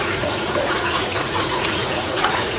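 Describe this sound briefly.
Steady, even background noise with a few faint light clicks of a metal fork against a plate.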